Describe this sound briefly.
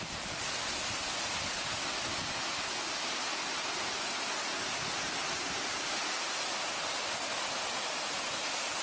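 Waterfall pouring steadily into a rocky pool.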